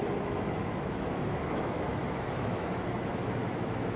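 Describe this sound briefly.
Steady, loud rumble of AAV-7A1 amphibious assault vehicle diesel engines running inside a ship's well deck.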